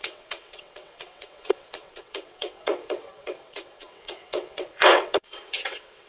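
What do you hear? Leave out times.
Round grinding stone knocking on a stone slab as it crushes food.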